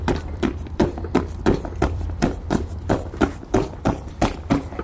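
Boxing gloves punching an Everlast heavy bag in a steady stream of thuds, about three a second, as the boxer keeps a steady pace through a one-minute bag drill.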